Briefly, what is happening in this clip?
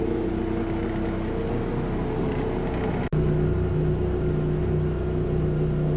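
Diesel engine of a Sakai padfoot compactor roller running steadily, heard from inside its cab.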